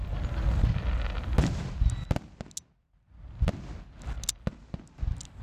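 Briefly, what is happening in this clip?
Aerial firework shells bursting in quick succession: deep booms mixed with sharper cracks and crackling.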